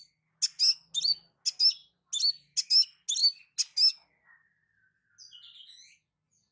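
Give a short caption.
Crimson sunbird calling.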